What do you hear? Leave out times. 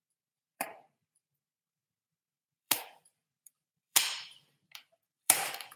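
A man's breathy, stifled laughter: a string of sudden, hissing bursts of breath with short gaps between them, the first two short and sharp.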